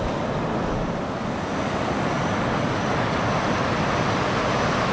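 Honda Biz 100 motorcycle's small single-cylinder four-stroke engine running steadily while riding, mixed with wind and road noise.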